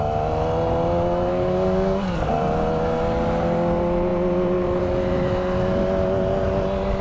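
Motorcycle engine and exhaust under acceleration: the revs climb, drop with an upshift about two seconds in, then rise slowly and settle into a steady cruise, over a low rumble of wind and road noise.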